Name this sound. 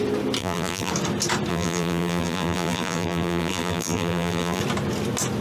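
plastic clips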